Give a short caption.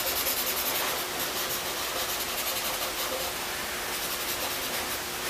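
Paper blending stump rubbed back and forth over graphite pencil shading on drawing paper: a faint, continuous scratchy rubbing as the rough pencil marks are smoothed and blended.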